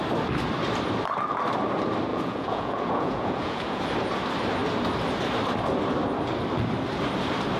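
Bowling-centre din from many lanes at once: a steady rumble of bowling balls rolling down the lanes, with pins clattering now and then.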